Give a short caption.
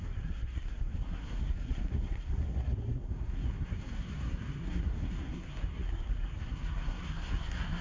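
Kubota DC108X combine harvester's diesel engine running steadily under load, a deep continuous rumble.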